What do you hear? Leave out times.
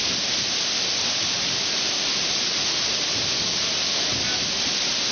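Steady rush of water pouring over the forge's water wheel.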